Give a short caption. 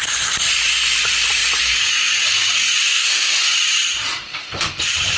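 Flood coolant spraying and splashing inside a Haas VF-4 CNC mill's enclosure during a drilling cut with a 25 mm U-drill at 3500 rpm.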